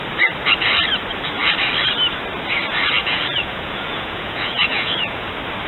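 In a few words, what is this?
apostlebird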